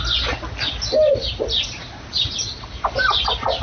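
Domestic hens clucking, with high short chirps throughout and a quick, even run of clucks about three seconds in.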